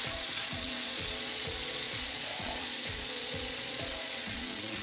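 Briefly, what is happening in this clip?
Pieces of country chicken frying in just oil in a nonstick pan: a steady sizzle.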